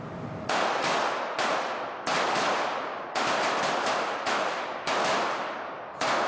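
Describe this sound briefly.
A string of .22 pistol shots from several shooters firing on the line, each a sharp crack with an echoing tail.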